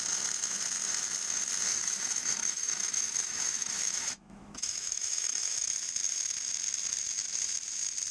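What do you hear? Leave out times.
MIG welding on steel strut channel.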